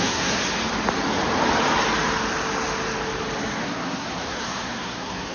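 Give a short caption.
Steady vehicle and road-traffic hum, slowly fading.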